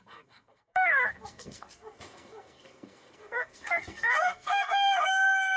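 A rooster crows: a run of rising calls that ends in one long held note. About a second before, a chicken in the flock gives a short call that falls in pitch.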